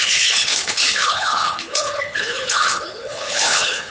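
Scattered light clicks and taps from handling a plastic selfie-stick phone holder, with faint voices in the background.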